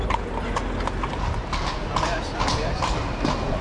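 Hooves of a carriage horse clip-clopping at a steady walk, about four strikes a second, pulling the carriage along a paved street.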